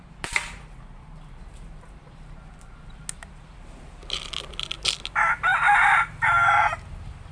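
A single sharp air gun shot through a chronograph a little under half a second in. About four and a half seconds in, a rooster crows loudly, a long call lasting about two seconds.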